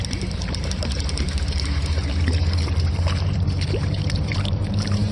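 Hooked trout splashing at the water surface as it is reeled in close, with short splashes and sloshing. A steady low hum runs underneath and is the loudest sound.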